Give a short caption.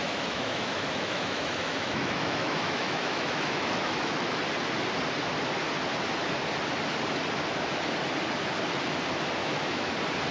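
Rocky river tumbling over boulders in small waterfalls and white-water rapids: a loud, steady rush of water that shifts slightly in tone a few times.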